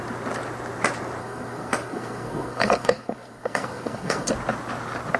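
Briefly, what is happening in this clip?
Irregular scuffing footsteps on dry dirt and rattling gear of a player on the move, with scattered sharp clicks.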